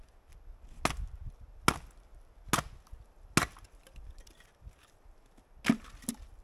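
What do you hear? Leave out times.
Axe chopping firewood.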